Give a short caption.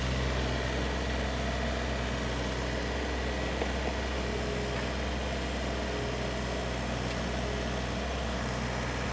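Komatsu PC35MR mini excavator's three-cylinder diesel engine running at a steady speed.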